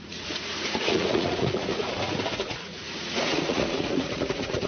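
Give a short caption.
Wet concrete sliding off a tipped wheelbarrow and splashing down into a footing trench.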